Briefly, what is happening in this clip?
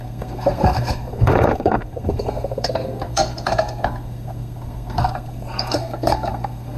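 Hand socket ratchet clicking in short strokes and metal clinking against metal while bolts are tightened on an engine fan clutch and its fan blade.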